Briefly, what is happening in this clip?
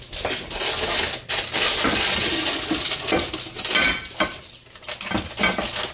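Cookware knocking and clinking irregularly as a lidded ceramic baker and a glass baking dish are handled with oven mitts and slid into the oven.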